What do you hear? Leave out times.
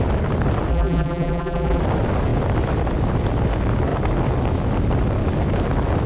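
Steady road and wind noise of a car driving, strongest in the low end, with no change in level.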